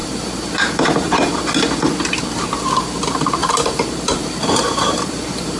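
A metal spoon clicking and knocking against a plastic cup as a dyed egg is scooped out of the dye: a few sharp clicks between about a half and two seconds in, then softer clinks.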